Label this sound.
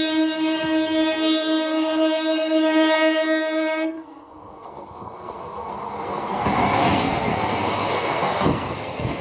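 train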